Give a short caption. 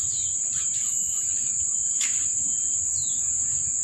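A steady high-pitched insect chorus drones without a break.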